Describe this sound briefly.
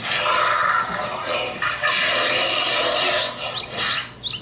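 A cat storyboard video's soundtrack played through a phone speaker.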